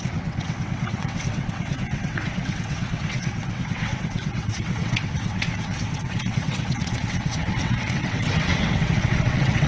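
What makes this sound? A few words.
engine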